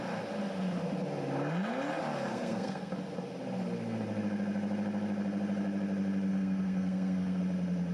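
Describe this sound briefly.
Lotus Esprit V8's twin-turbo V8 cranked and started, flaring up and settling into a steady idle.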